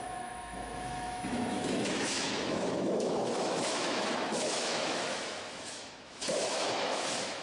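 A large, thin 24-gauge sheet-metal panel being lifted and flexed by hand, giving a rumbling, wobbling noise, with a sudden loud thump about six and a half seconds in. Near the start, the folding machine's steady hum fades out.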